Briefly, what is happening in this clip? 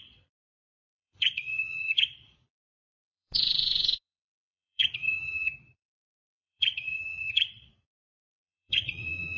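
Ashy tailorbird (Orthotomus ruficeps) singing.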